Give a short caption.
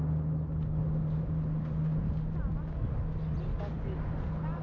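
Road traffic beside a roadside walk.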